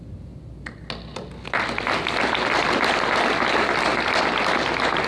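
Audience applauding: a few scattered claps at first, then full, steady applause from about one and a half seconds in.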